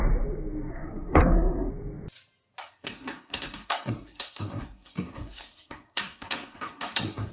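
A single loud bang about one and a half seconds in. Then a fast, uneven run of sharp clacks, two or three a second: a dog's pet-door flap knocking back and forth as the dog noses at it.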